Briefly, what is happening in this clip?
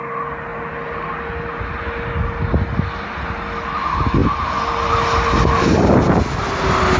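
Electric locomotive-hauled passenger train approaching and passing at speed: a rumble of wheels on rail that grows steadily louder.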